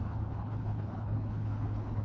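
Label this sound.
motor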